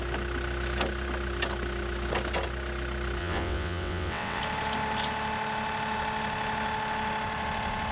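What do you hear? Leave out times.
A Case 580 backhoe's diesel engine running while its bucket tears at a small tree's roots, with sharp cracks of wood.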